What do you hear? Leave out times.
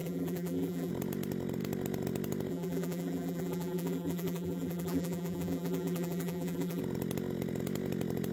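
Holzfforma G395XP two-stroke chainsaw with a 42-inch bar and ripping chain, running steadily at high revs under load as it rips lengthwise through a log in an Alaskan chainsaw mill.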